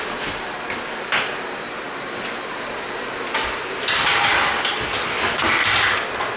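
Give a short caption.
Wooden interior door being handled: two light knocks.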